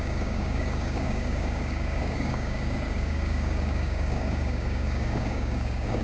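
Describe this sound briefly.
BMW F850GS motorcycle's parallel-twin engine running at a steady pace while riding on a dirt road.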